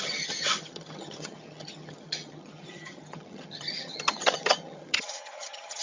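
Close handling noise from a desktop computer power supply's wiring and parts: rustling, then a scatter of sharp clicks and clinks, with a quick cluster of louder clicks near the end.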